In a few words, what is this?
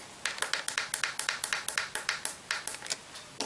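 alarm clock buttons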